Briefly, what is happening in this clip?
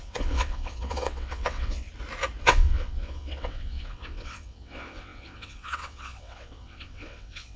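Close-up crunching and chewing of dry, flaky freezer frost eaten off a metal spoon.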